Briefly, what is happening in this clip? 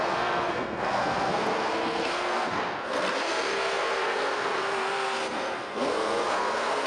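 Monster truck engines revving hard under full throttle as two trucks race side by side over dirt.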